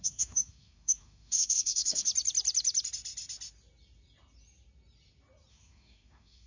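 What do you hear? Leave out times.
Caged sogok ontong singing in full voice.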